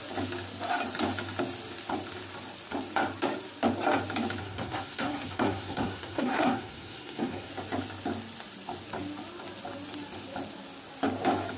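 Sliced onions sizzling in hot oil in a non-stick kadai while a wooden spatula stirs them, scraping and knocking against the pan in irregular strokes over a steady frying hiss.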